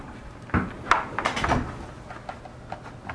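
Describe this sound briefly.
Scattered sharp clicks and light knocks from a computer mouse being clicked and moved on a desk, with a couple of short rustles of handling.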